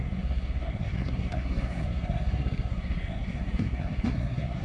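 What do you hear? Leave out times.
Mini excavator engine running steadily while its bucket drags and lifts steel form beams.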